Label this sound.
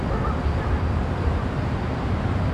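crickets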